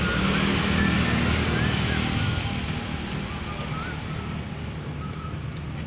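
A motor vehicle engine running, a steady low rumble with a noisy hiss over it that eases off a little about halfway through.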